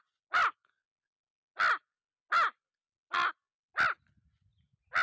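A man imitating a crow with his voice: seven short caws, mostly in pairs with pauses between.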